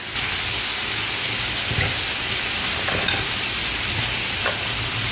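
Marinated chicken sizzling steadily in a hot cast iron grill pan, with a few faint clicks as cut vegetable pieces drop into a glass bowl.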